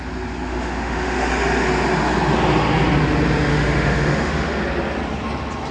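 A passing vehicle: a rushing engine noise that swells to a peak about three seconds in and then fades.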